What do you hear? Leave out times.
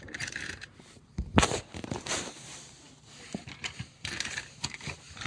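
Irregular clicks, taps and rustling as hands handle small plastic toy tram cars, with fabric rubbing at times.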